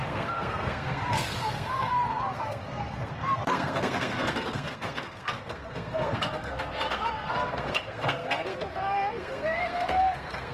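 Small kiddie coaster train running, its wheels clicking on the track, under riders' wavering shrieks and yells. A short hiss comes about a second in.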